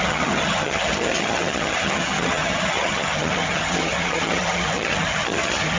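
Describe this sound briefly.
Steady mechanical hum like a running fan.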